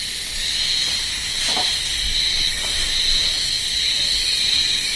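Steady high-pitched drone of insects chirring, with two faint taps a little over one and a half and two and a half seconds in.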